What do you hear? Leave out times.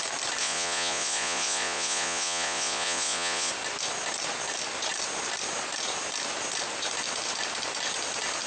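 RoboFish robot fish toy swimming with its home-made tail.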